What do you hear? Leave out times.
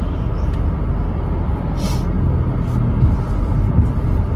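Steady low rumble inside a car idling at a standstill, with a few scattered short clicks and knocks.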